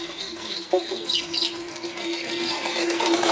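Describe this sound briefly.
A garden-scale model locomotive running over the track close by.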